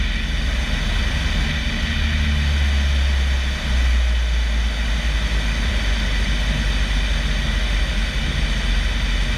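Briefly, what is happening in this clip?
A Bellanca Decathlon's 150-horsepower Lycoming engine and constant-speed propeller running steadily in flight, heard from outside the cabin with wind rushing over the microphone.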